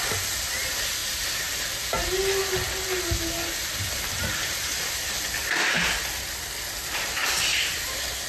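Chicken pieces sizzling in sauce in a stainless steel pan while a white cooking spoon stirs them. The spoon scrapes against the pan several times, loudest once about halfway through.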